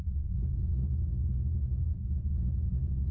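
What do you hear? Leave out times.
Ford Falcon GT's V8 engine being started.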